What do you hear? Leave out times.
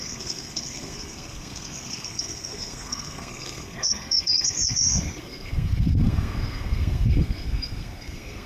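Small birds chirping in the background.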